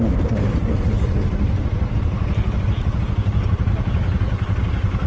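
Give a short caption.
A motor vehicle's engine running steadily while under way, a low rumble with road noise.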